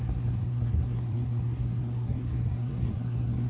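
Steady low hum with a rumble beneath it, unchanging in pitch and level.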